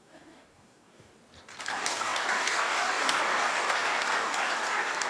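Audience applause in a hall, starting suddenly about one and a half seconds in and tapering off near the end.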